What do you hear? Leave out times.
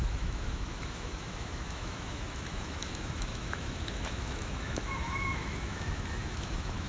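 Steady rain falling, with a scatter of drips ticking on surfaces.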